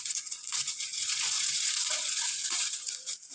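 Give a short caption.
Oil sizzling under potato-poha cutlets shallow-frying on a dosa tawa, with a steel spatula scraping the pan as the cutlets are lifted and flipped.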